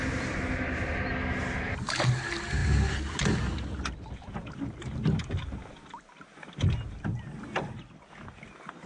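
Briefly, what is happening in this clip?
A small boat motor hums steadily.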